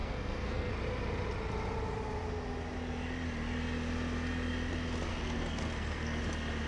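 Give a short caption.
Can-Am Outlander ATV engine running under way as the quad is ridden.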